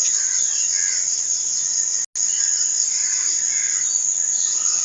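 Steady high-pitched drone of insects, with faint bird calls here and there; the sound cuts out for an instant a little over two seconds in.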